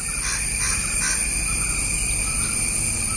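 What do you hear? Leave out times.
Rural outdoor ambience.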